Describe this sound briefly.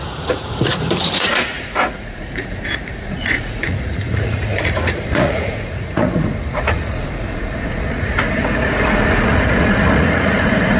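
Metal parts and hand tools knocking and clicking against each other during bench work on a rice transplanter's rotor case. Irregular sharp knocks.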